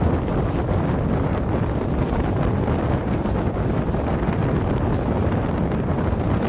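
Wind buffeting the microphone held out of a moving passenger train, over the steady running noise of the train on the rails. The rush is loud and even, with no break.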